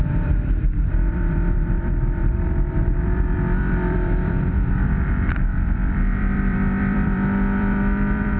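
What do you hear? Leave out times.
1991 Honda CRX rally car's twin-cam ZC four-cylinder engine running hard at speed, with rushing gravel road noise underneath.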